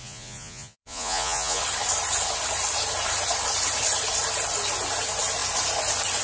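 Steady sound of running water trickling and splashing, starting suddenly about half a second in.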